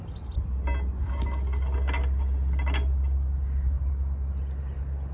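Diesel narrowboat engine running with a low steady note that grows louder about half a second in and eases off slightly toward the end, with three sharp knocks in the first few seconds.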